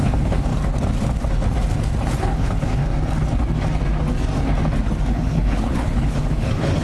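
Liebherr R 944 C crawler excavator's diesel engine running steadily under digging load, heard from inside the cab.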